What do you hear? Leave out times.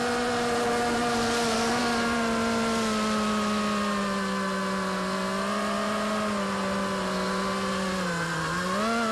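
FPV quadcopter's electric motors and propellers, heard through its onboard camera.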